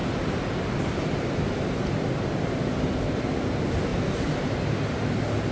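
Loud, steady machinery noise of a running biochar production line: the rotary drum cooler and the belt conveyors carrying biochar, an even rushing din with a low hum underneath.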